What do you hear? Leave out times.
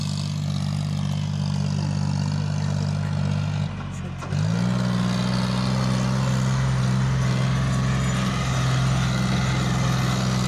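John Deere 5050D tractor's three-cylinder diesel engine running steadily under load as it pulls a fully loaded trolley through sand, getting louder as it comes near.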